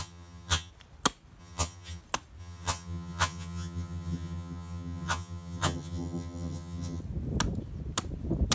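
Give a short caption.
Wood campfire crackling.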